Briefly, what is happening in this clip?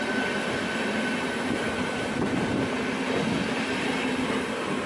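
A České dráhy class 471 CityElefant double-deck electric multiple unit moving off along the platform, its wheels rumbling on the rails.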